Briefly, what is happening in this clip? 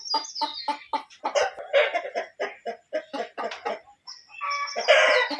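Free-range chickens clucking and calling.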